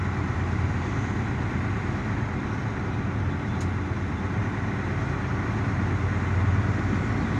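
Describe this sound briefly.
Engine and road noise heard from inside a moving vehicle.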